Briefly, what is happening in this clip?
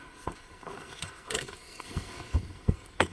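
Irregular light clicks and knocks from fishing tackle being handled and cast in a small boat, a dozen or so short sharp strikes spread unevenly.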